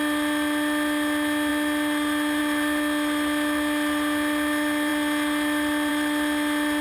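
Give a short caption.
Hawk Sky RC plane's brushless electric motor and propeller whining, picked up by a camera on the plane.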